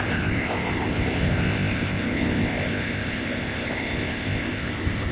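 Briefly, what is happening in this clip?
A metronom double-deck push-pull passenger train, pushed by an electric locomotive, passing close by on the rails.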